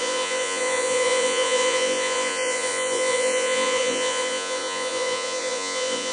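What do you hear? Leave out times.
CNC router spindle running at steady speed with a constant high whine over a hiss as its bit carves a pyramid pattern into a wooden panel.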